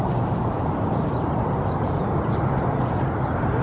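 Steady low outdoor background rumble, even throughout, with a faint click or two and no distinct bird calls.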